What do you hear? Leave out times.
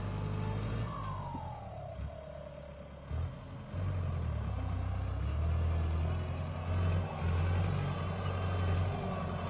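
Ford 6610 tractor's turbocharged diesel engine working under load while pulling a disc harrow through soil.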